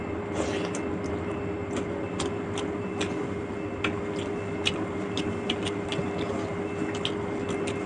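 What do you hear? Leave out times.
Close-up eating sounds: chewing and wet squishing as rice and fish curry are mixed and eaten by hand, with scattered sharp mouth and lip clicks over a steady low hum.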